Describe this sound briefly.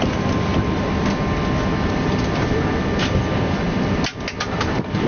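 Steady airliner cabin hum with passengers chatting in the background.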